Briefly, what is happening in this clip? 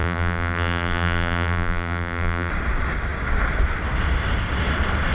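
Wind buffeting an action camera's microphone over water rushing and splashing under a kiteboard riding across the sea.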